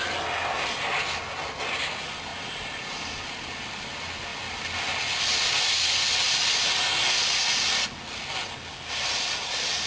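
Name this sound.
cutting torch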